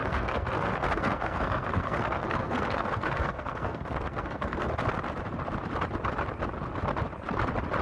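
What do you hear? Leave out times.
Continuous rushing wind and road noise of a car moving at highway speed, heard from inside the vehicle, flickering unevenly throughout.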